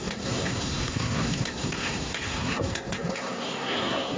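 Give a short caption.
Egg and masala mixture frying on a large flat iron griddle with a steady sizzle, while a long metal spatula scrapes and clicks against the iron plate, with about half a dozen sharp clicks.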